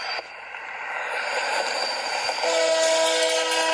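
Canadian National freight locomotive approaching with a rising rumble, then its air horn sounding a steady chord from about two-thirds of the way in. It is heard played back through laptop speakers.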